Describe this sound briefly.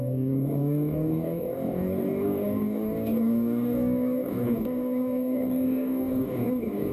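Race car engine heard from inside the cockpit, held at high revs.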